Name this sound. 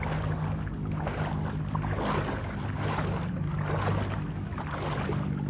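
water splashing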